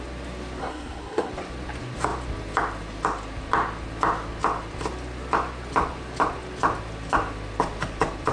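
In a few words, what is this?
knife chopping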